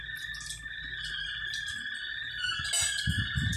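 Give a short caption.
Chewing and small mouth sounds of people eating at a table.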